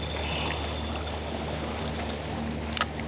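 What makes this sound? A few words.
waves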